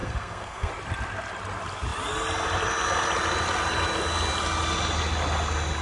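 Radio-controlled model tugboat running on the water: the steady whine of its motor and the churning of its propeller wash, growing louder from about two seconds in as the boat comes close.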